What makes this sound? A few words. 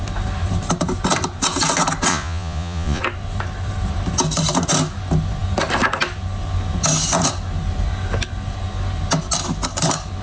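lipstick rack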